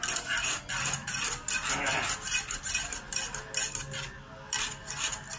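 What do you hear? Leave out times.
Wire balloon whisk stirring a thin coconut-milk mixture in a small stone-coated saucepan, its wires clinking and scraping rapidly against the pan.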